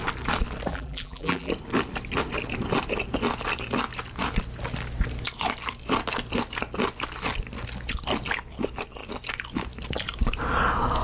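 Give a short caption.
Person eating jjapaghetti black-bean noodles with kimchi.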